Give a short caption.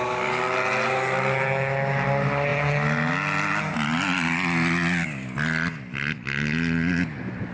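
Kawasaki KX250F four-stroke single-cylinder motocross bike being ridden hard, its engine note climbing and falling repeatedly as it revs and shifts through the gears.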